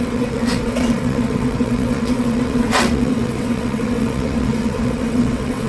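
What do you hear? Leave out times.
A steady mechanical hum runs throughout.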